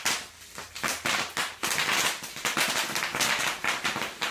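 Sheets of bubble wrap popping under the wheels of an electric wheelchair as it rolls across them: dense, rapid-fire runs of pops like firecrackers, with brief pauses between the runs.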